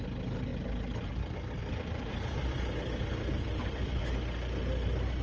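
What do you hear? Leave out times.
A vehicle's engine idling steadily, with a low, even hum.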